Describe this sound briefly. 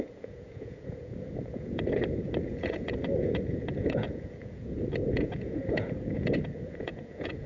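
Mountain bike riding down a rocky singletrack: the tyres rumble over dry fallen leaves and stones, with frequent sharp rattling clicks from the bike over the bumps.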